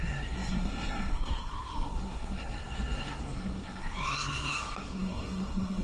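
FPV quadcopter's brushless motors whining, the pitch wandering with throttle, then a sharp rising-and-falling surge about three and a half seconds in as the throttle is punched. Heavy wind rumble on the microphone underneath.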